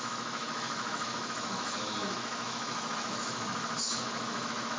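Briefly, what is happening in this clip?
Tabletop mist-vortex device running: a steady whir.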